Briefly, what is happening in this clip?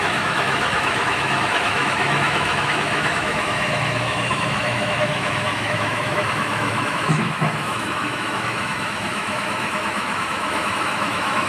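Electric wet grinder running steadily, its motor and stones grinding idli and dosa batter with a continuous mechanical hum and rumble.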